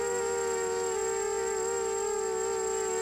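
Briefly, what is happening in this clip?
250-size FPV racing quadcopter's brushless motors and propellers whining steadily, heard close from the onboard camera.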